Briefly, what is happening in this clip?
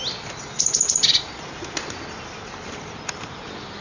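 Songbirds chirping.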